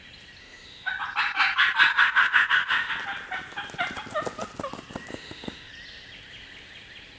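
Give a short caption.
Turkey gobbling.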